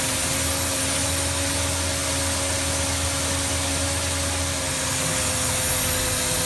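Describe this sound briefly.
PistenBully Scout tracked snow vehicle running steadily as it ploughs through deep snow. There is a steady whine that shifts slightly in pitch a few times, over a deep rumble that swells and eases.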